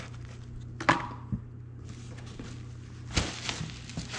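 Cardboard box and packaging being handled: a sharp knock about a second in, then rustling near the end, over a steady low hum.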